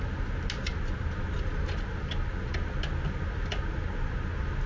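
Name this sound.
screwdriver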